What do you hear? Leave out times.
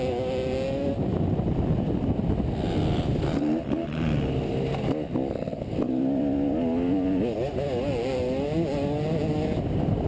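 Motocross bike engine revving hard and backing off again and again as the rider works the throttle and gears round the track. Heard from on board the bike, it sounds muffled.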